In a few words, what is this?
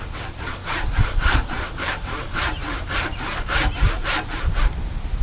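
handsaw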